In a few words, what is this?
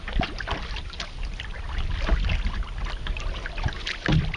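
kayak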